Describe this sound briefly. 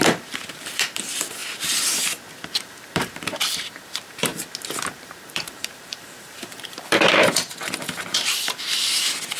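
Paper and cardstock being handled on a cutting mat: light taps and ticks.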